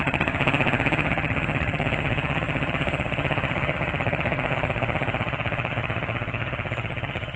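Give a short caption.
Ursus tractor's diesel engine running steadily under load while pulling a seed drill.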